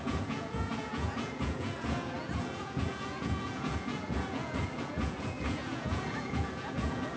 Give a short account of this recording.
Célébration du Saint Marcel patron protecteur de la ville, Celebration of Saint Marcel patron saint of the city